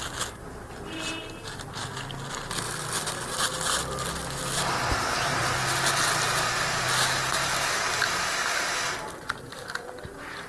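A cat biting and crunching raw chicken feet, irregular crackles and small cracks with one sharp crack about three-quarters of the way through, and the plastic bag beneath them crinkling.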